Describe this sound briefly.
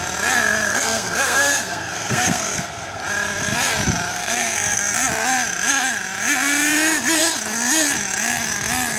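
Radio-controlled car's motor revving up and down again and again as it is driven, its pitch rising and falling in repeated glides.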